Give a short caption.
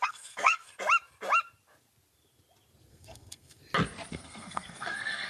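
A sequence of animal calls.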